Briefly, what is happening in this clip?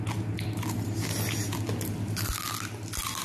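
Someone biting and chewing crunchy food.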